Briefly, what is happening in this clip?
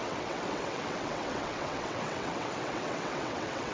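Shallow stream flowing over stones, a steady water noise.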